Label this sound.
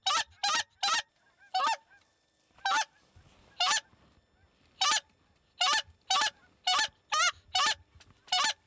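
goose call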